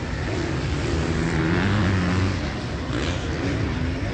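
Motocross bike engines racing and revving, with one bike getting louder and rising in pitch about two seconds in before easing off.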